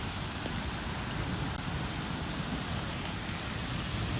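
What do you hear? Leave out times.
Rain falling steadily, a continuous hiss.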